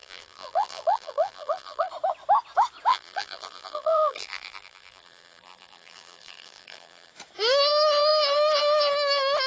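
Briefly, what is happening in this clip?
A boy's wordless vocal sounds while eating grilled chicken.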